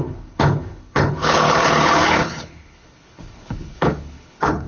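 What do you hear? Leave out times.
Hammer blows on wood.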